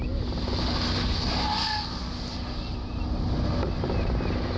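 A Nissan Leaf electric car driving an autocross course: its tyre and road noise over a steady low hum and a rumble of wind on the microphone.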